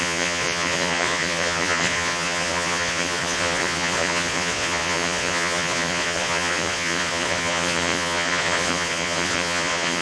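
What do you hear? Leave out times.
Running water of a shallow rocky stream spilling over a small cascade between boulders into a pool, steady and unbroken.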